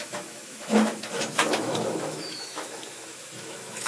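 Sharp metallic clicks and scraping from a screwdriver tightening the capacitor clamp screw on a ceiling fan's metal motor housing, the loudest clicks just after the start and about a second in.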